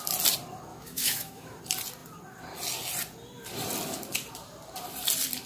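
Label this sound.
plastic strips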